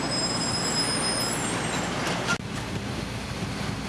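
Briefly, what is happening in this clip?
Open-top double-decker tour bus driving, its engine and road noise heard from the open upper deck.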